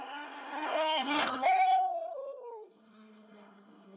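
A motorcycle passing at speed, which an onlooker takes for a 600. Its engine note climbs in pitch as it approaches, is loudest about one and a half seconds in, then drops in pitch and fades as it rides away.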